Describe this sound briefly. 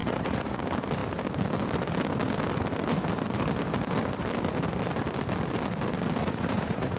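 Aerial fireworks display, many shells bursting and crackling in quick, overlapping succession.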